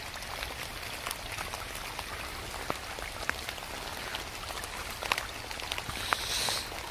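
Steady rain falling through woodland, with scattered drops ticking sharply on nearby surfaces.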